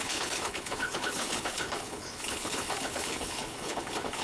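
Metal tongs clattering and scraping against an aluminum sauté pan as butter is stirred into sizzling shrimp and wine sauce. The clatter is busiest in the first two seconds, over a steady sizzle.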